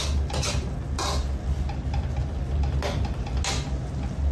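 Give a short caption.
Metal spatula stirring minced meat in a metal wok.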